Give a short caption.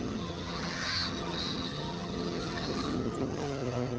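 Racing UTV engine revving hard, its pitch rising and falling constantly as the machine drives over rough trail.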